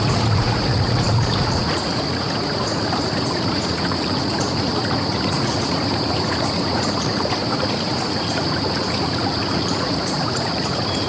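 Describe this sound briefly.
Steady low background hiss with a faint, constant high-pitched whine, unchanging throughout; no tool or impact sounds stand out.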